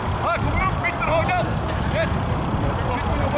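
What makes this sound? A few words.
players shouting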